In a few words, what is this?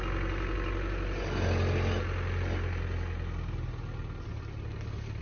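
4x4 engine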